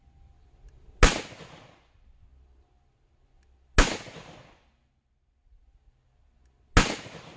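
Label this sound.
pistol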